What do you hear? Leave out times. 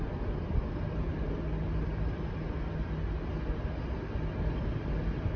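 NS intercity train of ICR coaches rolling along the platform track: steady wheel-on-rail rumble with a low hum underneath.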